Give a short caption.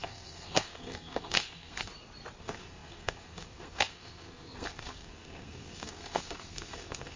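A large sheet of birch bark crackling and rustling as it is peeled and pulled away from a birch trunk, with many sharp snaps and a flapping rustle as the stiff sheet is handled.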